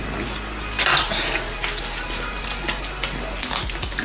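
Tableware clinking and tapping at a meal: plates, cutlery and glasses knocked as shellfish is picked at and eaten. A scattered series of sharp clicks, the loudest about a second in.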